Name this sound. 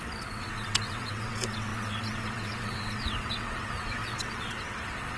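tractor engine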